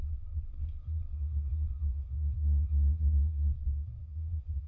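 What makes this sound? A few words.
SUV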